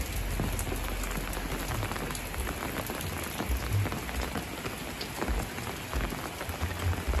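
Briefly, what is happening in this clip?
Steady rain falling on metal roofs and a wet paved lane: an even hiss full of fine drop ticks.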